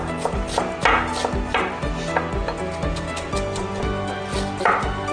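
Chef's knife dicing an onion on a wooden cutting board: a run of quick, light knife taps on the board with a few harder chops among them.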